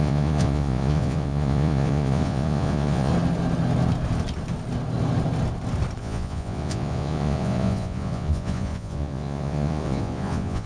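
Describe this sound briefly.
Volvo B10B bus's diesel engine heard from inside the passenger saloon, pulling hard at high revs and swelling and easing several times as the bus accelerates and slows: the over-revving the bus is known for.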